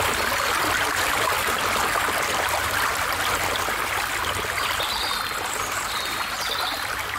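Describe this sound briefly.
Running water of a stream, an even rushing and trickling that slowly fades out.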